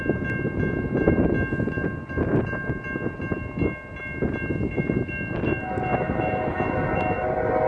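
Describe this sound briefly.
Railroad crossing bell ringing steadily, over wind rumbling on the microphone.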